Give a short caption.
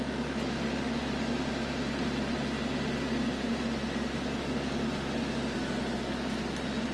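TYM compact tractor's diesel engine running at a steady speed with an even, unchanging hum.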